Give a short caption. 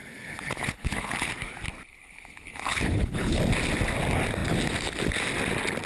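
Water sloshing and rushing over an action camera's housing, with knocks and splashes against the microphone.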